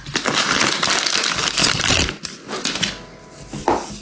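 Plastic crinkling and rustling as it is handled, dense and crackly for the first two seconds, then sparser, with a single sharp click near the end.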